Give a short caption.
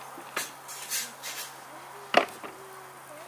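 Scattered sharp clinks and knocks.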